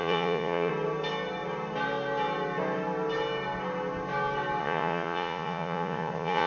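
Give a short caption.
Several swinging church bells from a five-bell ring cast or recast by the Pruneri foundry of Grosio in 1901 (D, E, F sharp, G and A) pealing together. Their overlapping strikes follow each other without a break and leave a dense ringing hum.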